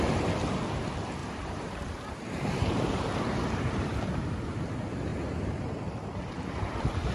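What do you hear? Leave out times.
Small sea waves breaking and washing up over a pebble beach.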